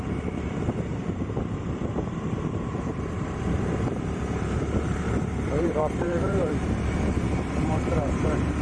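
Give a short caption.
Motor scooter engine running steadily while riding, with wind buffeting the phone's microphone.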